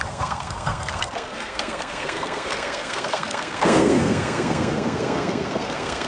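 Sea water washing and sloshing, then about four seconds in a whale's blow at the surface: a sudden loud whoosh of breath and spray that dies away over the next couple of seconds.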